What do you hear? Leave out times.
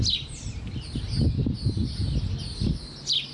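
Songbird chirping outdoors.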